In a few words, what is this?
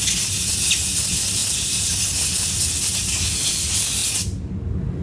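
air blow gun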